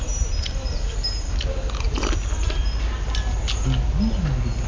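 A person chewing a mouthful of noodle soup, with small clicks of chopsticks and spoon, over a steady low rumble. Near the end a metal spoon clinks sharply against the bowl.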